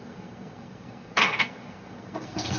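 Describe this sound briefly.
A brief sharp noise.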